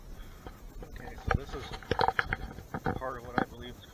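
Indistinct speech in the second half. Before it come a few sharp thuds, from footsteps on the dirt trail and from handling the camera.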